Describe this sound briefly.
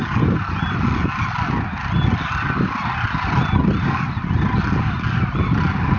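A large flock of demoiselle cranes calling all together: a dense, continuous chorus of many overlapping croaking calls over a low rumble.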